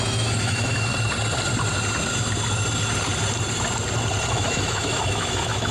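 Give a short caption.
Small electric outboard motor running on a kayak: a steady electric whine with a low hum, over water rushing and trickling past the hull.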